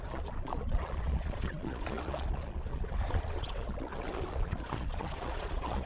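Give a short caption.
Kayak paddling: water splashing and dripping from the paddle strokes, with wind rumbling on the microphone.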